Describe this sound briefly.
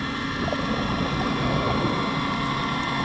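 Steady drone of a boat motor heard through the water, a set of constant tones that does not change.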